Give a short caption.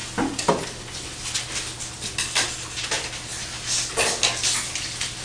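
A paper strip handled and slid into place on a sheet under a document camera: scattered rustles and light taps over a steady low hum.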